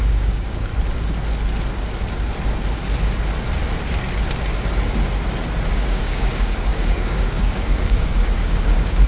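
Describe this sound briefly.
A car driving in heavy rain: steady rain noise over the deep rumble of the moving car and its tyres on the wet road.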